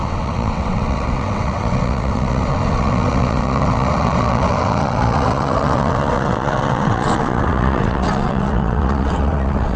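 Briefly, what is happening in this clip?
John Deere tractor running under load as it hauls a full silage trailer past, growing louder as it comes near and easing off again.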